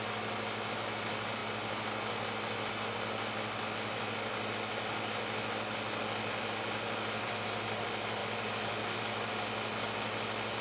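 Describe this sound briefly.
Hermetic refrigeration compressor of a condensing unit, powered at 240 volts and used as an air compressor, pumping pressure up against a 350 psi relief valve.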